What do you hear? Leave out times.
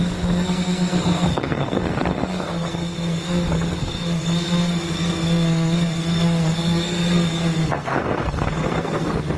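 A 3DR X8 coaxial octocopter's electric motors and propellers buzzing steadily in flight, heard from the aircraft's own on-board camera. The pitch wavers up and down now and then as it manoeuvres.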